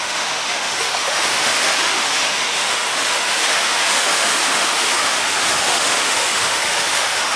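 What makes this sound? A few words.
river water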